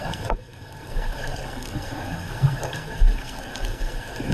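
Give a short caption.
Scuba regulator breathing heard through a GoPro's underwater housing: two long gurgling rushes of exhaled bubbles, with a fainter hiss of inhalation between them.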